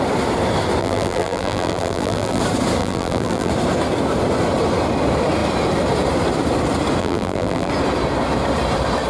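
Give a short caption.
A long freight train's empty rock hoppers and mixed freight cars rolling past close by. The wheels on the rails make a steady noise with no big rise or fall.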